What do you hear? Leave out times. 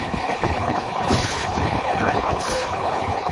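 Running noise of an LHB passenger coach at speed.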